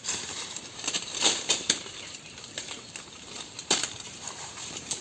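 Dry leaf litter rustling and crackling as it is stirred, with a few sharper snaps, the loudest about four seconds in.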